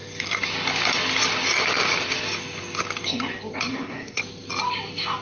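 Metal spoon stirring ice cubes and syrup in a metal bowl, clinking against the bowl and the ice several times, with a swishing stretch about half a second in.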